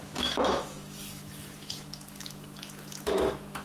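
Dijon mustard jar being handled while fingers scoop the mustard out and smear it on a table: two short clatters with a wet squish, about half a second in and again near the end, over a steady low hum.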